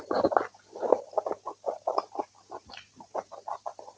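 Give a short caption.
Close-miked chewing of a mouthful of rice and kidney bean curry.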